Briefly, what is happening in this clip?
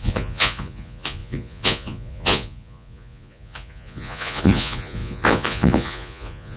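Close handling sounds of a cat being groomed.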